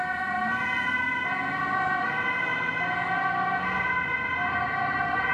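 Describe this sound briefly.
Dutch ambulance's two-tone siren alternating between a high and a low pitch, growing louder as it approaches.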